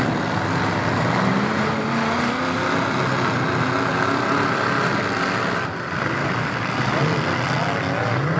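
Demolition derby pickup trucks' engines running and revving hard over an even roar, their pitch climbing and dropping as the trucks drive and push against one another.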